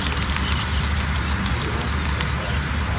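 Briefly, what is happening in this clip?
Model freight train rolling past on the layout track, its wheels clicking over the rail joints.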